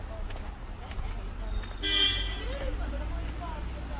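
A short, high horn-like toot about two seconds in, lasting about half a second, over a steady low rumble.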